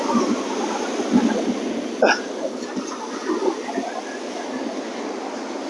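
Steady wash of breaking surf and breeze on an open beach, with a man's short 'huh' exclamation about two seconds in.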